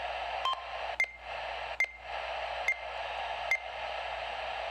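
H-555 handheld UHF transceiver hissing with receiver static through its small speaker, with five short key beeps about a second apart as its buttons are pressed.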